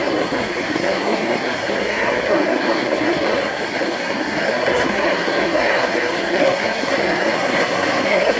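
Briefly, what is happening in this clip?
A car being driven, heard from inside the cabin: steady engine and tyre noise, with the engine note stepping up and down as the throttle changes.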